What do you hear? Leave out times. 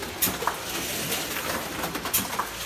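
A sheet-fed paper press running steadily.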